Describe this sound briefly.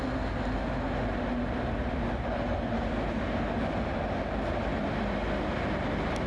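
Electric multiple unit train running into an enclosed underground platform, a steady loud rumble of wheels and motors.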